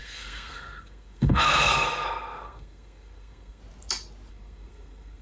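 A man sighing: a soft breath out, then a longer, louder exhale through the open mouth that fades away. A single short click about three and a half seconds in.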